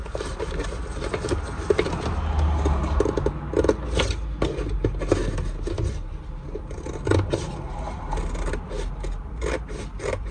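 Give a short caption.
Scissors snipping through thin cereal-box cardboard in a run of irregularly spaced cuts.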